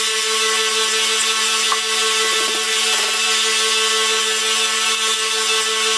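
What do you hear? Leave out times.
Benchtop belt sander with a coarse 40-grit belt running steadily, the wooden handle of a forged machete pressed to it now and then.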